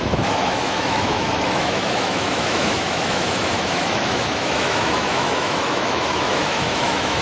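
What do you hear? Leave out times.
Cyclone gale blowing steadily.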